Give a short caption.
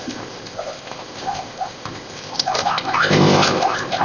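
Kinkajou eating a piece of soft fruit held in its paws: faint, irregular wet smacking, licking and small clicks of its mouth.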